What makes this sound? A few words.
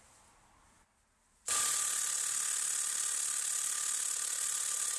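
impact wrench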